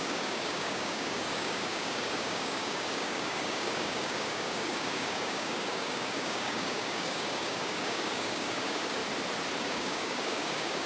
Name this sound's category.
Soundscapes > Nature